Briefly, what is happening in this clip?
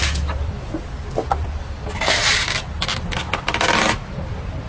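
Clear plastic protective film crinkling and rustling as gloved hands lay it over a glass pane, in three short spells with a few clicks between.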